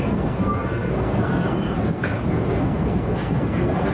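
Cabin noise of a Taiwan Railway EMU500 electric multiple unit running at speed: a steady rumble of wheels on the rails, with a couple of sharp clicks partway through.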